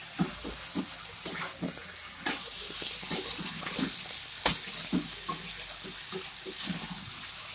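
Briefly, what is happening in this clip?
Jackfruit curry masala sizzling in a metal kadai with a steady hiss, being fried down after a splash of water, while a metal spatula stirs it and clinks and scrapes against the pan many times.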